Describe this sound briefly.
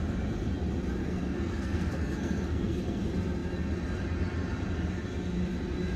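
Union Pacific mixed freight train rolling through a grade crossing.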